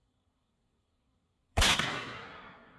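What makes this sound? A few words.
revolver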